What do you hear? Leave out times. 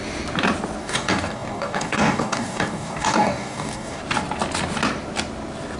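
Hands and a screwdriver working on the opened plastic housing and loudspeakers of a portable radio: irregular small clicks and knocks of plastic and metal.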